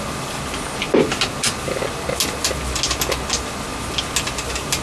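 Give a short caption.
Small metal and plastic parts of an AGM HK416 airsoft rifle and hand tools clicking, tapping and knocking on a wooden workbench as the magazine release is taken off. The clicks are irregular, a few louder than the rest.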